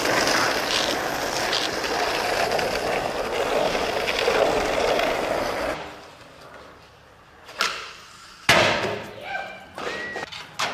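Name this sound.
skateboard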